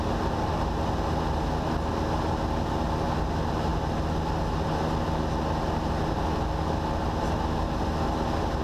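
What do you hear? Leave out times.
Cockpit noise of a single-engine Cessna in flight: the piston engine and propeller running steadily at a constant power setting, a loud, even drone.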